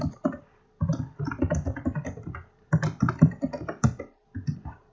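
Typing on a computer keyboard: quick, irregular runs of keystrokes with short pauses between them, as a short name is typed out.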